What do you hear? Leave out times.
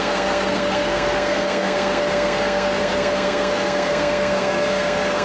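Loud, steady drone of an HDPE pipe extrusion line running.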